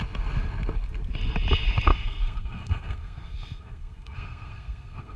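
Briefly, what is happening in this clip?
Rumble of wind and handling on a body-worn camera's microphone.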